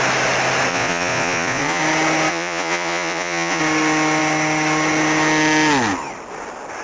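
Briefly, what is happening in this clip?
A loud, steady rushing noise.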